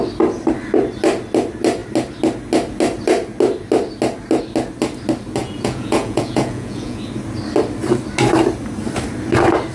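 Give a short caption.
A black spatula stirring and scraping through a whole-wheat flour mixture in a stainless steel pot, in repeated strokes against the metal.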